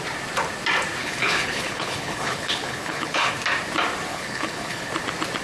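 A cat batting and grabbing at a string-hung feather toy on a sisal-and-wood cat tree: irregular light taps, scratches and rustles of claws, toy and string, the loudest a little over three seconds in.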